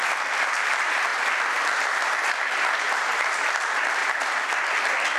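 Audience of students applauding: dense, steady clapping from many hands.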